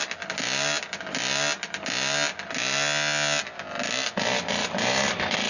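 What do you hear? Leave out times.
Mini dirt bike's small engine being revved as it is ridden.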